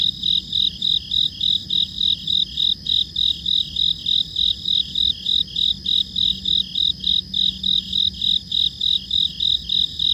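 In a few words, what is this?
cricket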